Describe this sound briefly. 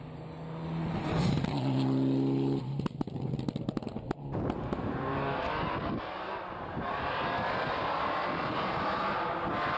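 Rally cars driving flat out on a closed stage, engines revving hard through the gears, the pitch climbing with each acceleration, dropping at the shifts and braking, and rising again as the next car approaches.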